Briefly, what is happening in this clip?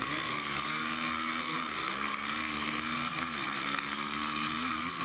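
Yamaha quad's engine running unevenly at low revs alongside other off-road engines close by.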